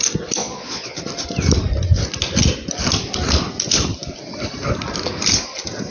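Packing tape being peeled off a long plastic-wrapped parcel, with the wrapping crackling irregularly and several short rasping rips of tape.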